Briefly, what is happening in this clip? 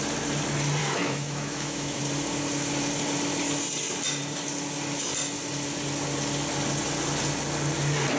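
AGK fish filleting machine running with a steady motor hum, under the hiss of water spraying over its blade, with occasional metallic knocks and clatter as fish go through.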